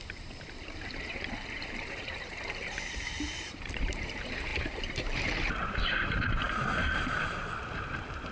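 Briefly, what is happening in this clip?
Scuba breathing heard underwater through a camera housing.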